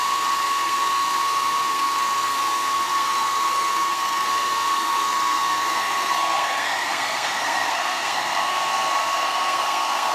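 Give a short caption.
Handheld hair dryer switched on and running steadily: an even rush of blown air with a steady whine from its motor.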